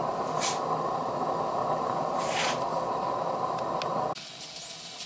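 Steady hiss from a small homemade live-steam boiler and burner, turned up after the steam pressure fell to zero. Two short, sharper hisses come about a half and two and a half seconds in. Near the end the sound drops suddenly to a fainter hiss.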